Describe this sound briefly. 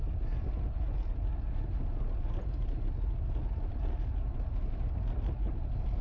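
Wind buffeting a GoPro's microphone during a bicycle ride, a steady rush heaviest in the low end, with a few brief knocks.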